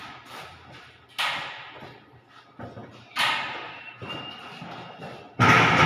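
A door leaf being handled into its frame: three sudden bangs, each fading away, with the loudest about five and a half seconds in.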